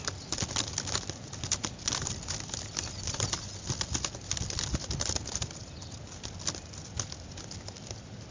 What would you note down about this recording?
some plastic protective tape playing in the wind